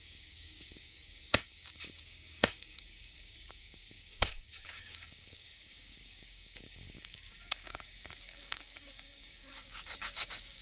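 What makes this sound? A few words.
knock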